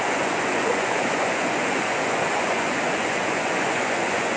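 Shallow, rocky river flowing over stones and small rapids: a steady rush of water.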